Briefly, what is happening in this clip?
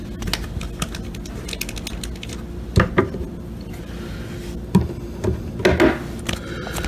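Trading cards and a foil card pack being handled on a table: scattered light clicks and taps.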